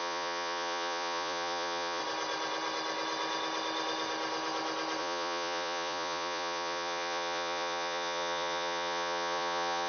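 12-volt cordless drill motor turning a threaded steel rod to raise an automatic chicken coop door: a steady whine that cuts off suddenly near the end when the door is up, followed by a single click.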